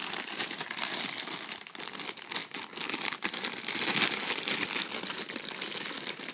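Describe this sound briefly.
Clear plastic packaging bag crinkling and rustling as hands work it off a flask.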